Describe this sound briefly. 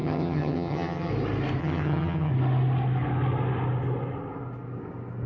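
Large multi-engine propeller aircraft flying a low pass.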